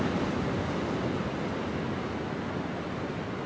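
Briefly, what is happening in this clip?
Surf on a sandy beach.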